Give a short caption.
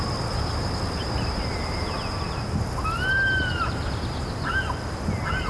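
Rural outdoor ambience: a steady high-pitched whine over a low background rumble.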